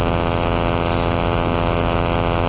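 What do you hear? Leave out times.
Steady electrical mains hum: a constant buzz made of many evenly spaced overtones, unchanging throughout.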